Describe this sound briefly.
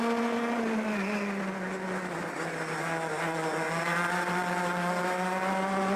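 Two-stroke racing kart engine running hard at high revs, heard onboard.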